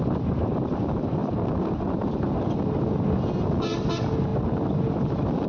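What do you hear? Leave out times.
Steady running noise of a moving train heard from on board.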